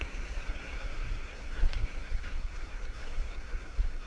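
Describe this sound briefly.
Wind rushing over a bike-mounted camera's microphone and the rattle of a mountain bike ridden fast over a rough dirt trail, a steady rumble. A sharp click comes late on, after which the rumble gets louder.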